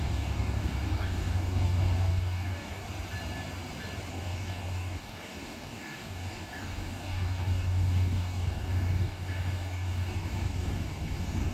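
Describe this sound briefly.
Polson Logging Co. #2, a small steam locomotive, passes slowly with its coach, with a steady hiss.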